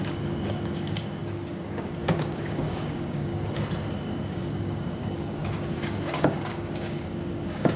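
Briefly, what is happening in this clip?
A chef's knife cutting along an azukihata fish on a plastic cutting board.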